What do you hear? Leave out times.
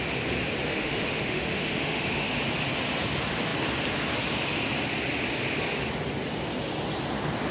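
Steady rush of the Düden River's water spilling over small stone weirs and rocky rapids, an even, unbroken noise.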